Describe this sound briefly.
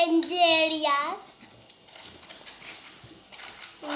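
Children's voices: short exclamations and babbling.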